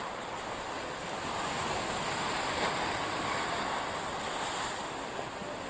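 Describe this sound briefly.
Sea waves washing in a steady rush with wind, swelling and easing slowly.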